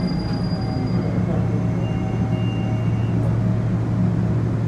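Interior of a Seoul Subway Line 2 train braking to a stop at a station: a steady low hum from the car, with several faint whining tones from the running gear over it.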